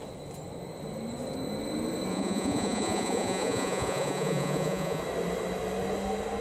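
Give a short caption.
A MÁV class 415 Stadler FLIRT electric multiple unit pulling away. Its traction drive whines in several tones that rise steadily in pitch as it accelerates.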